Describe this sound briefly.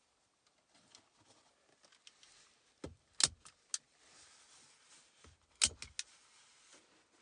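Heavy fabric sheet rustling as it is pressed up and tucked against a log wall and ceiling.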